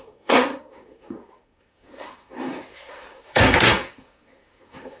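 Metal clunks from a homemade sheet-metal brake being worked and the steel sheet handled: a sharp knock about half a second in, a few faint knocks, then a louder clatter lasting about half a second, a little over three seconds in.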